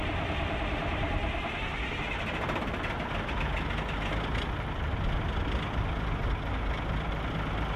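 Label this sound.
diesel truck engine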